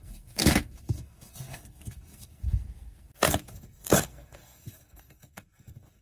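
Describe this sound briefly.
Old carpet and foam padding being torn up by hand from a motorhome floor: a run of irregular ripping and tearing noises.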